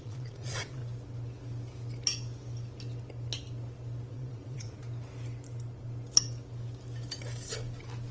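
A fork clinking against a plate a few times while someone eats noodles, with short sharp clicks spaced a second or more apart. A low hum pulsing about three times a second sits under it throughout.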